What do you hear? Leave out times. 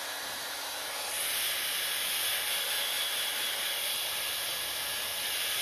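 Handheld hair dryer blowing steadily: a rush of air with a faint steady motor whine.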